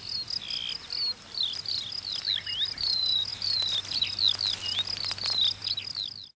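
Crickets chirping: a high, fast, regularly pulsing chirp with many short falling chirps over it. The sound cuts off abruptly near the end.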